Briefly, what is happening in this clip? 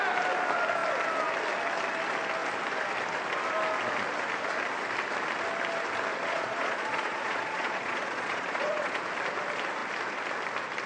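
Sustained applause from a large crowd.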